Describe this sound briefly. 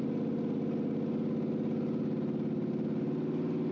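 Toyota 1UZ-FE V8 running on a test stand on a Link Fury ECU with a made-up base map, which the tuner reckons is a little lean. The revs rise and fall as the throttle is worked by hand for the first two-thirds.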